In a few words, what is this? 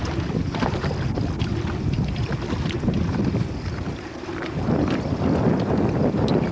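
wind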